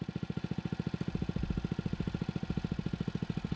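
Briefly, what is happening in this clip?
Small engine of an Easi-Loader motorised barrow or micro dumper running steadily.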